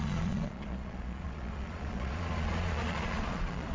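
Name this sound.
vehicle engine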